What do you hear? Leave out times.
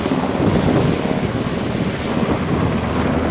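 Navy MH-60 Seahawk helicopter hovering low overhead, its rotor and turbine noise steady with uneven swells, with rotor downwash buffeting the microphone.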